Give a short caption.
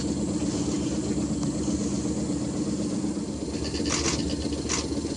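Boat's outboard motor idling steadily.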